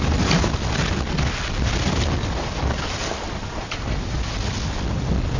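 Wind buffeting the microphone in a steady low rumble, with water rushing and splashing along the hull of a small sailboat under way, a few short splashes breaking through.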